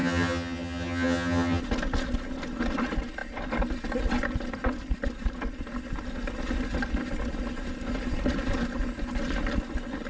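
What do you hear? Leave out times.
Trek Roscoe 8 hardtail mountain bike ridden down a rocky dirt trail: a steady rush of tyre and air noise with a constant run of small knocks and rattles from the bike over the rough ground.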